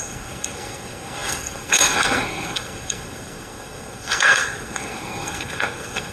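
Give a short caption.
Light clicks and clinks of a Cummins ISX VGT turbo actuator's metal piston being handled while a seal is worked into its groove by hand.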